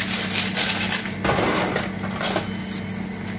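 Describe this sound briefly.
Plastic packaging of frozen parathas being handled.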